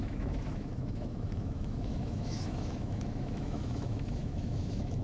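Steady low rumble of engine and road noise, heard from inside a moving vehicle.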